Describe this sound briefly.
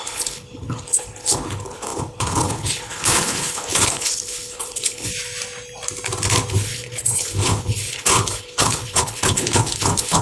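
Scissors snipping through folded newspaper, with the paper rustling.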